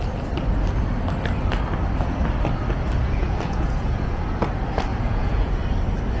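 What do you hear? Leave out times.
City street ambience: a steady low rumble of distant road traffic, with faint, indistinct voices of people and occasional small clicks.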